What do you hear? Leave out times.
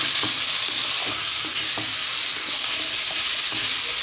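Cubed ash gourd sizzling in hot oil in a metal pot while a wooden spatula stirs it, with short scrapes and taps of the spatula against the pot now and then.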